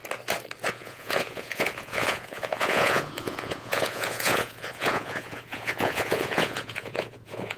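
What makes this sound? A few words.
plastic packaging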